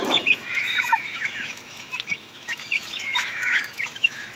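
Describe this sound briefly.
Mixed flock of budgerigars, cockatiels and teetar (francolins) calling while feeding, a steady chatter of many short high chirps.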